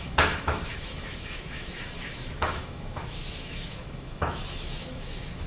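Chalk writing on a chalkboard: faint scratching strokes broken by several short, sharp taps of the chalk against the board.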